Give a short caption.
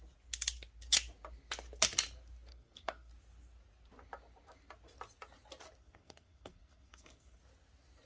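Sharp snips and clicks from a hand wire stripper working on car wiring loom.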